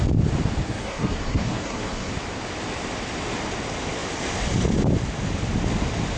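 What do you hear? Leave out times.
Ocean surf breaking and churning against a rocky cliff base, a steady rushing wash of white water.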